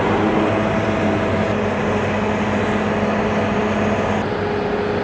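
Fendt 10T combine harvester running steadily while unloading oilseed rape through its unloading auger into a trailer: an even machinery hum with a few held tones.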